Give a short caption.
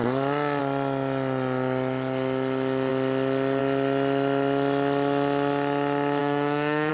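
Portable fire pump's engine running hard at high revs, pumping water.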